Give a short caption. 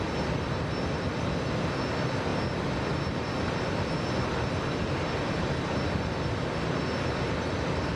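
A steady mechanical drone with a rushing noise under it, even in level throughout, with a few faint steady tones in it.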